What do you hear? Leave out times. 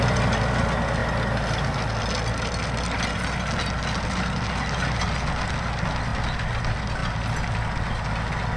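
Claas Xerion 12.650 tracked tractor's big diesel engine running steadily while it pulls a Kelly chain disc harrow, with the rattle of the harrow's chains and discs in the soil. It fades as the rig moves away.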